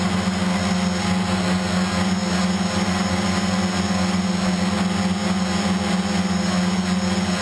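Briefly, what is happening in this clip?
Electric motors and propellers of a radio-controlled multicopter running steadily in a hover, a loud even hum heard from the camera on board.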